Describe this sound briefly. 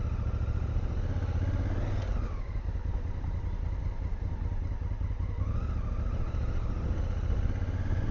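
Honda Africa Twin CRF1000L's parallel-twin engine under way, its note rising as the bike accelerates and dropping at each gear change.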